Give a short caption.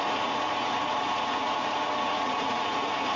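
Horizontal metal-cutting band saw running steadily, its blade cutting through a steel tube.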